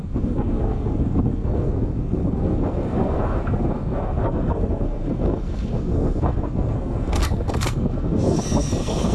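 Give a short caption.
Strong wind buffeting the microphone over the sea runs throughout.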